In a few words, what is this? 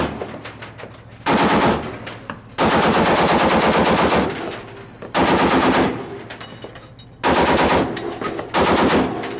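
machine gun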